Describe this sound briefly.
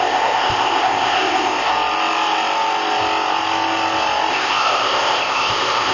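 K2 CNC router spindle running with a steady whine as its small end mill cuts a wooden spindle turning in a Sherline lathe attachment, the cutting noise continuous throughout.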